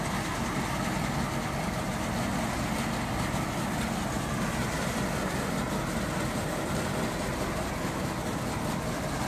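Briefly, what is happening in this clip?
Tractor diesel engine running steadily, driving a tractor-mounted reaper.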